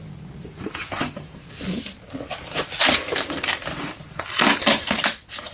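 Cardboard box of Tassimo T-discs being handled and rustled as a milk disc is pulled out of it, with a sharp click about two and a half seconds in and a quick run of clicks and knocks near the end.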